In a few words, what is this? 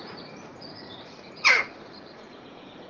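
jackdaw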